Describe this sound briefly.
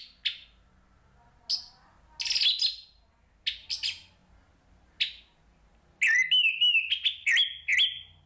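Orange-headed thrush singing loudly.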